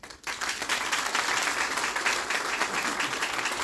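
Audience applauding: a dense patter of many hands clapping together that starts about half a second in and keeps up steadily.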